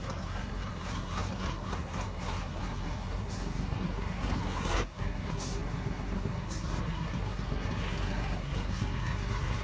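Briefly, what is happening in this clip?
Unimog 417's six-cylinder diesel engine running under load as the truck crawls off-road.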